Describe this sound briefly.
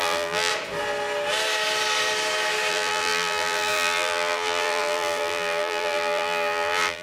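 Shay geared steam locomotive's chime whistle blowing at a whistle post.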